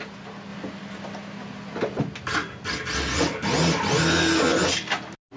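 A few light handling clicks, then an electric drill driving screws into the MDF cabinet panel. It starts about two seconds in with a couple of short spurts, then runs steadily for about two seconds and stops abruptly.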